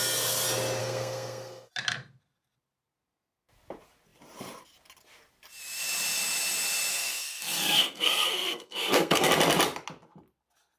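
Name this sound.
power tool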